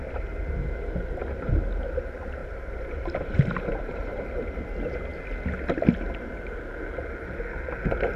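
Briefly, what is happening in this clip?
Muffled underwater sound picked up by a camera below the surface: a steady low rumble with faint steady tones, and many small scattered clicks and taps of water against the housing.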